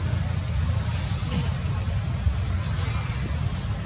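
Steady high-pitched drone of insects in the trees, with a short high chirp repeating about once a second, over a constant low rumble.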